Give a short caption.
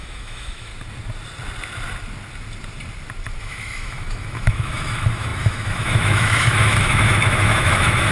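Fischer RC4 skis hissing and scraping over packed snow while carving, with wind buffeting the camera microphone.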